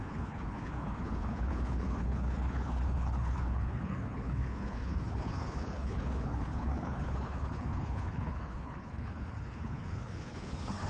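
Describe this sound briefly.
Steady road traffic noise, with passing vehicles swelling louder now and then.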